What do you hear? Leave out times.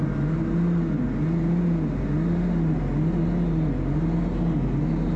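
Nuhn self-propelled sand bedder running while its spreader throws sand out the side.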